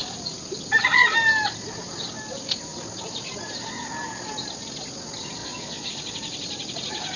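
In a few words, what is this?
rooster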